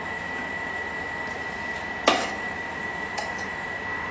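Kitchen utensils handled at the stove: one sharp metallic knock a little over two seconds in, then two light ticks a second later, over a steady high-pitched electrical whine.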